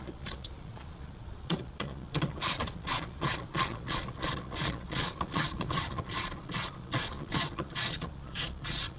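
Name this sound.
ratchet wrench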